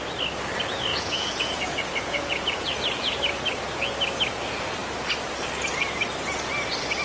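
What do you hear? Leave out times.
Several songbirds singing over a steady outdoor hiss: short chirps and rapid trills, one bird after another.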